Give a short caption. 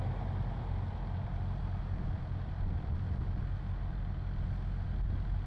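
Vehicle engine idling steadily with a low hum.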